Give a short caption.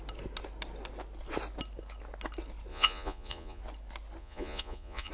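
Wooden chopsticks clicking and scraping against a ceramic rice bowl held at the mouth while rice is shovelled in, with chewing in between; a few of the taps make the bowl ring briefly.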